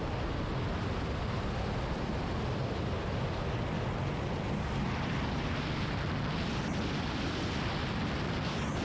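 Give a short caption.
Suzuki SV650's V-twin engine running hard at speed, mostly buried under heavy wind rush on the camera microphone.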